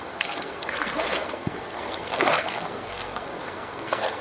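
Water splashing and sloshing in several surges over a steady watery background, the loudest about halfway through.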